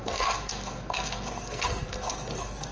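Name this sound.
spoon in pot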